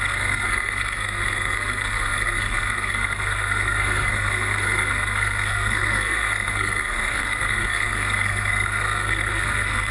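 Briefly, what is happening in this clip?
A quarter midget race car's small single-cylinder engine running steadily at speed, heard from on board the car.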